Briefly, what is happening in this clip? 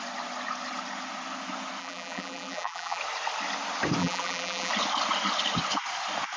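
Cabin noise of a 1995 Suzuki Carry mini truck driving at speed and accelerating: steady road and wind rush inside the cab. A few knocks come through.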